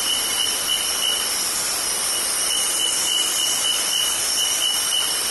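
Rainforest insects trilling in a steady chorus: a high, rapidly pulsing buzz with a fainter, higher hiss above it.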